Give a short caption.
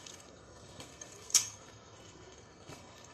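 Raw potato chunks being dropped into a pressure cooker of bean curry, landing in four short, sharp knocks.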